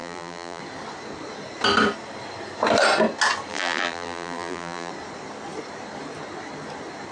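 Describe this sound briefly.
Kitchen utensils clinking and knocking against a cooking pan.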